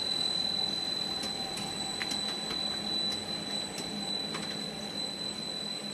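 PP packing-strap extrusion line running: a steady machine drone with a low hum and a thin, high, constant whine, and a few faint ticks.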